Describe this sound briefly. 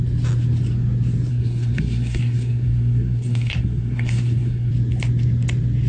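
Small sharp clicks and light rustling of hands handling a small plastic blind-box figure, its accessory pieces and packaging, a few scattered clicks, over a steady low hum.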